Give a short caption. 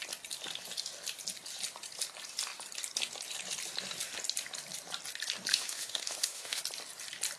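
Puppies eating soaked kibble from a shared bowl: a dense, continuous run of wet smacking, chewing and lapping, with a few brief squeaks.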